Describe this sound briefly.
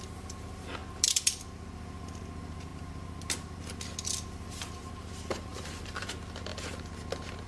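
Cardboard CPU-cooler box being opened and unpacked by hand: scattered taps, clicks, scrapes and rustles of cardboard, with a steady low hum underneath.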